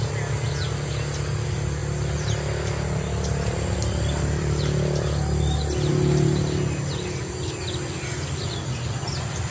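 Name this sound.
insects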